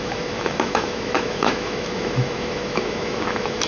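A chocolate sandwich biscuit being bitten and chewed: a few faint, short crunches between one and two seconds in, and one more near the end.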